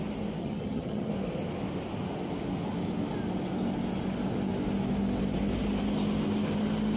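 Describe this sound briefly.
Road traffic.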